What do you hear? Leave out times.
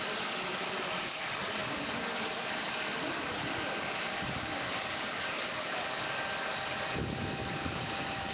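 Steady, loud engine drone with a faint constant whine, running unbroken, with faint crowd voices underneath.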